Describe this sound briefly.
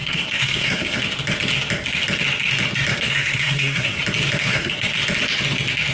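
Steady fast typing on a custom mechanical keyboard: a Hiney Ibis case with polycarbonate plate, Cherry Ergo Clear tactile switches lubed with 105 oil, and XMI keycaps, giving a dense stream of key clacks.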